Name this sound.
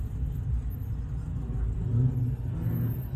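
car engine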